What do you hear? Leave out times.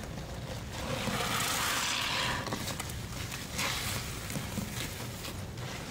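A sponge loaded with wet cleaning-powder paste being squeezed by hand.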